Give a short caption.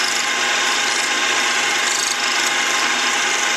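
A rotary burr on a mini lathe cutting a slot into steel: a steady grinding, rasping noise with a running whine through it, swelling a little as the carriage is worked back and forth in tiny strokes to widen the slot.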